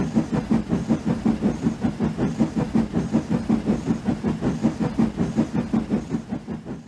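Steam train running, with a steady rhythmic beat about four times a second that fades out near the end.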